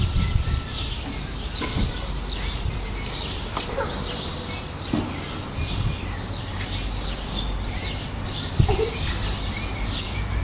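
Small birds chirping repeatedly over a steady low background rumble, with a few faint knocks.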